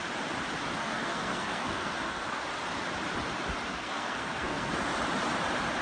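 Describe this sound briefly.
Small ocean waves breaking and washing up a flat sandy beach: a steady surf rush that swells and eases as the sets roll in. Light wind rumbles on the microphone.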